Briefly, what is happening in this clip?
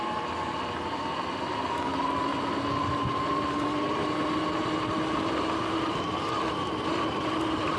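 Sur-Ron X electric dirt bike's motor and drivetrain whining under way over grass, over a rush of wind and tyre noise.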